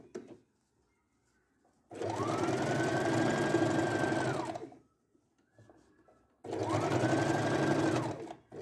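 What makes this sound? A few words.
sewing machine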